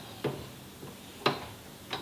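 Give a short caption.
Weight-driven wooden skeleton clock ticking.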